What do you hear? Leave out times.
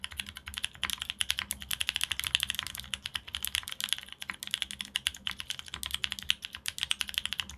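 Fast touch-typing at about 107 words a minute on a mechanical keyboard with lubed, filmed JWK Cotton Candy linear switches, an FR4 plate, neoprene dampening and GMK Hammerhead keycaps. It is a dense, unbroken stream of keystrokes.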